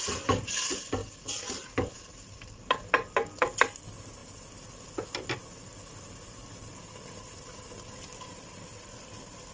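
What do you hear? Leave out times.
Black slotted spoon stirring and scraping against a stainless steel stockpot in bursts of quick strokes, over a faint sizzle of squid, shrimp and garlic frying in olive oil.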